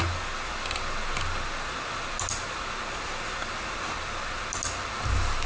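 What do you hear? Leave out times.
2020-21 Panini Prizm Premier League trading cards being handled and flicked through by hand: stiff chromium cards and clear plastic card holders giving sharp scattered clicks, with short quick runs of clicks and a few dull low thumps on the table.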